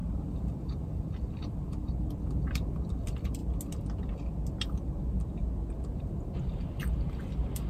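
A person chewing a mouthful of toasted panini, with scattered soft clicks and crunches of the chewing over a steady low rumble.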